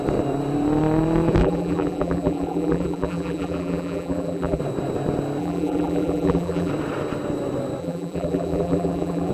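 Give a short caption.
Onboard sound of a Legends race car's Yamaha motorcycle engine at racing speed, its pitch climbing and dropping back several times, over rough wind and road noise on the camera.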